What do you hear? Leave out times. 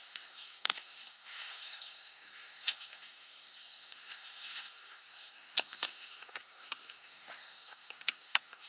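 Insects chirring in a steady high drone.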